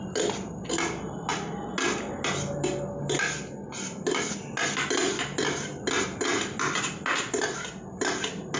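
A metal spoon scraping and knocking against the inside of a stainless-steel electric kettle, in short repeated strokes about two or three a second, as cooked sticky vermicelli is scraped out.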